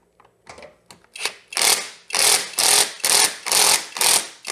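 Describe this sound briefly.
A cordless power tool run in short bursts, driving in the bolts that hold a motorcycle's lower cowl, with light clicks and knocks of bolts, washers and socket being handled.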